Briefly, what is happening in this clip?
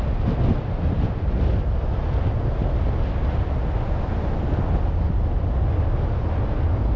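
Steady rumble of a car driving, with wind buffeting the microphone.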